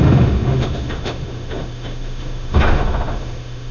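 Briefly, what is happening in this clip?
Inside a Meitetsu 1000 series train car.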